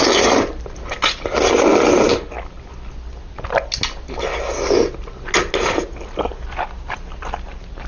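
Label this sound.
eating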